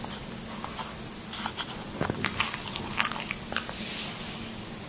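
A sleeping Boston terrier smacking its lips and working its jaw, a run of small, faint wet clicks that come thickest in the middle.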